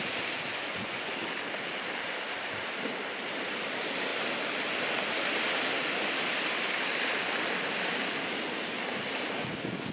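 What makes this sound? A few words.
ocean waves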